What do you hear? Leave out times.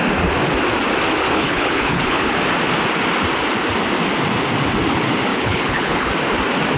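Sea surf washing onto a sandy beach: a steady, unbroken rush of breaking and receding waves, with wind buffeting the microphone in a low, uneven rumble.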